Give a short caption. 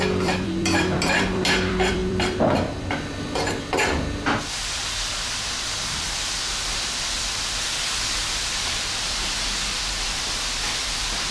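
Irregular clatter and knocks, like objects being handled.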